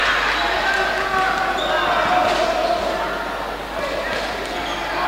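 Dull thuds from boxers' feet and gloves on the ring canvas during a bout, with voices calling out in a hall.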